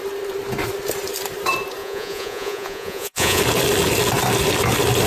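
A faint steady hum with a few light ticks. About three seconds in it cuts abruptly to a pot of water at a rolling boil on a gas stove, a loud bubbling hiss with scattered pops.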